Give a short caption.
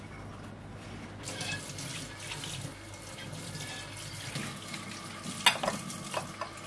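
Kitchen tap running into a stainless steel sink as a plate is rinsed under the stream.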